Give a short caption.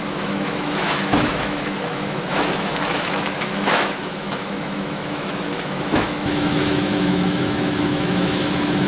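Steady hum and whir of coffee-roasting machinery such as a running roaster's fans.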